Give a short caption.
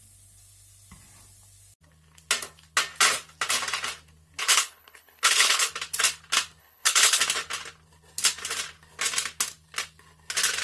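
Sugar-coated candied almonds clattering against a pan and onto a paper-lined baking sheet as they are tipped out and spread: a rapid, irregular rattle of many small hard hits.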